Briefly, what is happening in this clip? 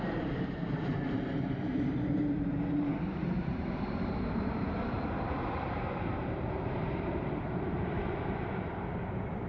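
Jet airliner's engines passing close by.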